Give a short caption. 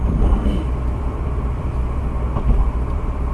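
Steady low tyre and road rumble of a car driving at speed, heard from inside the cabin.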